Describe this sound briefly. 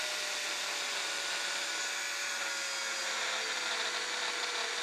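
Corded angle grinder spinning up and grinding on a steel smoker firebox door, a steady motor whine over the loud hiss of the disc on steel.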